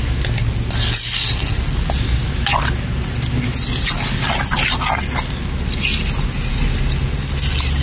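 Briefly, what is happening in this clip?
A steel spoon stirring wet, masala-coated raw chicken in a steel pot: irregular wet squishing, with short scrapes and clinks of the spoon against the pot.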